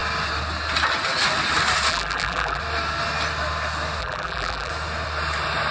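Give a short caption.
Kobelco hydraulic excavator's diesel engine running steadily while its bucket tears into a house.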